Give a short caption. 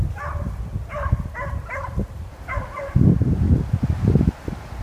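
Beagle pups barking and baying in strings of short, high calls while running a rabbit through cover.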